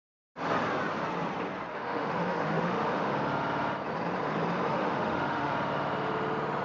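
Road traffic with vehicle engines running steadily, a bus among them, cutting in abruptly about half a second in.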